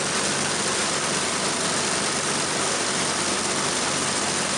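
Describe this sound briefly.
Four Merlin V12 piston engines of an Avro Lancaster bomber running together at a steady, unchanging speed during a ground run, with the propellers turning.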